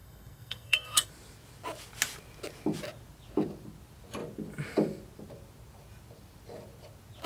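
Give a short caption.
Irregular metal clicks and clunks as a VW Beetle pedal assembly is handled and set into place on the car's floor pan.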